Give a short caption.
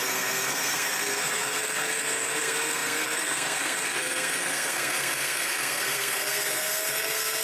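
Twin-motor electric supercharger, two brushless motors spinning a centrifugal compressor impeller, spooling up under test.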